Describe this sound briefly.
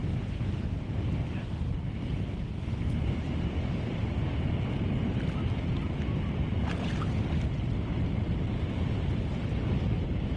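Wind buffeting the microphone over choppy sea water lapping at a pebble shore, a steady low rumble with no clear break.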